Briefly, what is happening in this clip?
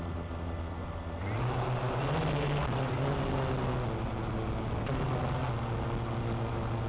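Blade 350 QX quadcopter's four brushless motors and propellers buzzing steadily in flight.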